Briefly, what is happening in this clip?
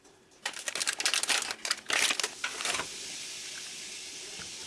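Plastic blister packaging and a cardboard toy box rustling and crinkling in three bursts of handling as a plastic spinning-top toy is taken out of its tray.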